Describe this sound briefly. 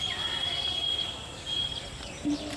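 Live fish flapping and slapping against the inside of a plastic tub, a series of irregular wet knocks. Birds chirp in the background.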